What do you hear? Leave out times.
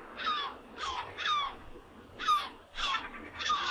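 Birds calling over and over.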